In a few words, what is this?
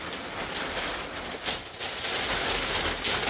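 plastic sheet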